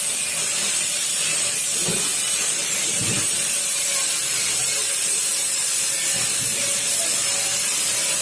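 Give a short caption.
A steady hiss with a faint steady hum underneath. Over it, plastic stretch film gives occasional faint crackles and squeaks as it is pulled off the roll and wrapped around a stainless steel stove.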